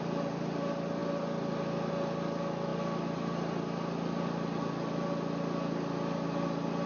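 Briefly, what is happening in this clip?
Exmark Lazer Z zero-turn mower's engine running at a steady speed while the mower travels, an even, unchanging hum.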